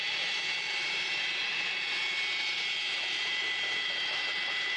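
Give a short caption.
Pratt & Whitney JT8D turbofans of a Boeing 727-281 Super 27 tri-jet running at low taxi power: a steady jet whine with several high tones over engine rush.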